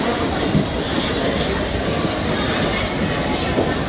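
Busy ice-rink noise: a steady rumbling scrape of skate blades and plastic skating aids sliding on the ice, with children's voices mixed in.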